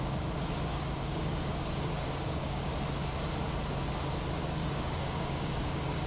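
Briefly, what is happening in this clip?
Helicopter engine and rotors running steadily, a loud constant low hum under a wide hiss.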